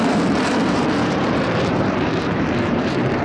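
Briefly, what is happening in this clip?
Blue Angels F/A-18 Super Hornet jet flying past. A steady high whine comes first.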